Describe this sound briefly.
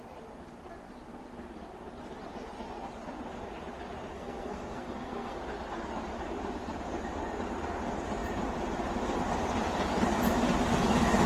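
LMS Black 5 two-cylinder steam locomotive and its train passing.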